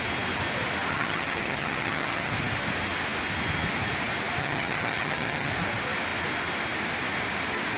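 Steady roar of heavy rain and rushing floodwater.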